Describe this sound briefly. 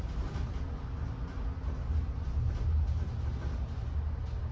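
Steady low rumble of a moving vehicle heard from inside.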